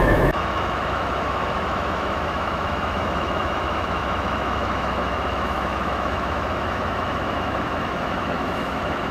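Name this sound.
train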